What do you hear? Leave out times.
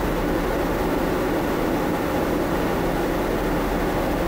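Gaming PC under load, its Gigabyte Aorus Master RTX 3080's three cooling fans running at 84% speed at stock along with the system's other fans. The result is a faint, steady whoosh with a low hum, not all that loud.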